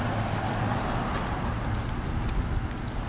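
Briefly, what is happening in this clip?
A vehicle passing on the street.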